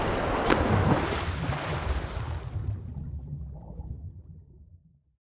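Steady rush of sea and wind on a moving boat at sea, with one sharp click about half a second in. It fades out over a couple of seconds to silence.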